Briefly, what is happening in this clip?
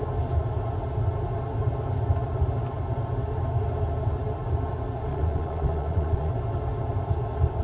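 Steady low hum and rumble of a small motor running.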